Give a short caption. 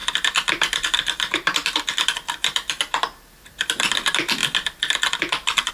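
Fast typing on a KBDfans Tofu 60% aluminum-case keyboard with stock Gateron Brown tactile switches (55 g) on an aluminum plate, with GMK keycaps.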